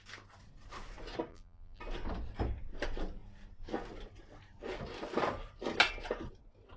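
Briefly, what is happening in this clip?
Hydraulic engine crane being pumped by its long handle to hoist an engine out of a car.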